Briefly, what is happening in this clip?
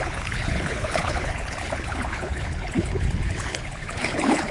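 Choppy, wind-driven lake waves lapping and splashing against a rocky shore, over a steady low rumble, with a few louder surges.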